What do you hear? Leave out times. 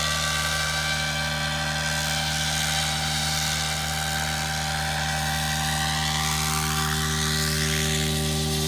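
Radio-controlled SAB Goblin 700 helicopter in flight: a steady drone from its motor and rotor.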